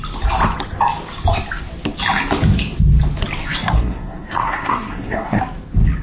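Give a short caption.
Feet treading in shallow water in a bathtub, sloshing and splashing irregularly with dull thuds, as black UGG sheepskin boots are trodden underwater to soak them.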